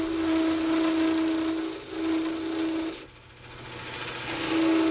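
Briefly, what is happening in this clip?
Wood lathe turning cocobolo pen blanks while a hand-held turning tool cuts in a series of short and longer passes, each cut with a ringing tone.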